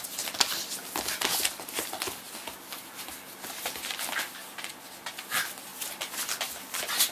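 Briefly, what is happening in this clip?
A pit bull puppy and a miniature dachshund play-wrestling on a wooden floor: quick, irregular clicking and scrabbling of claws and paws, with bumps and occasional brief dog vocal sounds.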